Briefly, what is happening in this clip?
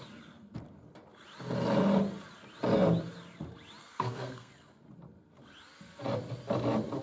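A hand tool working a wooden pole: a run of about eight uneven rasping strokes, in bunches with short pauses between them.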